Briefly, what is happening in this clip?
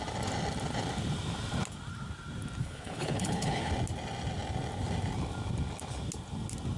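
Several sharp clicks of a lighter being struck to light a gas lantern.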